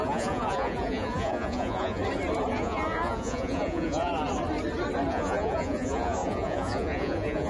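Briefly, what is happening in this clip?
Crowd of people chattering, with many voices overlapping in a steady babble and no single speaker standing out.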